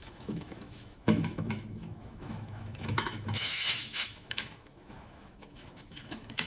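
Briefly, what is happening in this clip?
Plastic containers are handled on a wooden table.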